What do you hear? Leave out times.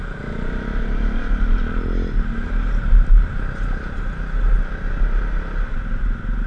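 A KTM 390 Duke's single-cylinder engine running steadily while the bike is ridden on a bumpy dirt road, heard from the rider's helmet, with heavy low rumble and irregular knocks and rattles from the rough surface.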